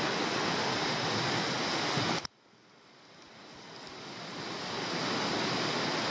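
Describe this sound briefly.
Steady rush of flowing water inside a cave.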